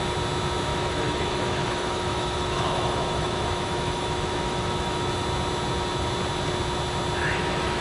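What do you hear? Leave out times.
Loud, steady machine hum and rush of air with several steady whining tones, like a large ventilation blower running.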